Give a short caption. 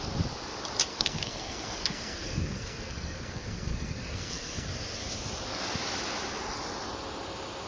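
Wind buffeting the microphone over a steady rush of water, with a plastic bag rustling in hand.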